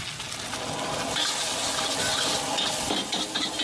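Char kuey teow noodles sizzling in a hot wok, with a metal ladle and spatula scraping and clinking against the wok as the noodles are stirred and tossed. The clinks come thicker near the end.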